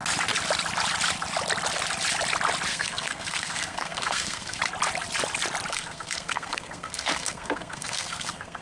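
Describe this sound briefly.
Wet mud and muddy water squelching and splashing as bare feet wade through a flooded field and hands dig in the slurry, in irregular sloshes and slaps. A steady low hum runs underneath.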